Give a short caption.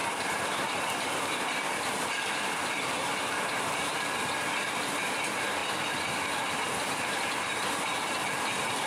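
A train running steadily on the rails: a continuous, even noise of wheels and carriages.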